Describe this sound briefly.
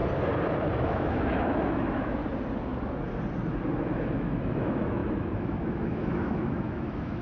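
Airliner engine noise.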